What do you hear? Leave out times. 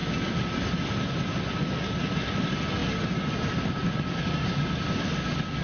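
Freight train of covered boxcars and timber flatcars rolling past close by: a steady, loud rumble of steel wheels on the rails, with a steady high-pitched tone running over it.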